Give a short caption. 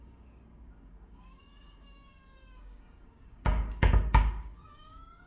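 A cat meowing, long drawn-out meows.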